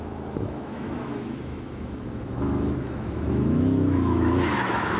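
Mercedes-AMG S-Class Cabriolet accelerating away. Its engine note rises in pitch from about two and a half seconds in and turns loud about a second later.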